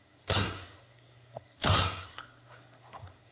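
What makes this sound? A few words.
mallet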